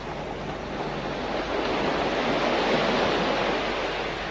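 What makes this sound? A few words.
waves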